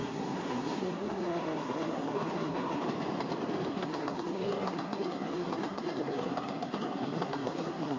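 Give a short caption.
R62A subway train running as a 7 express, passing through an elevated station at speed on steel rails.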